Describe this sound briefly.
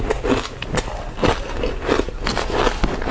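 Crushed ice chewed close to a lapel microphone.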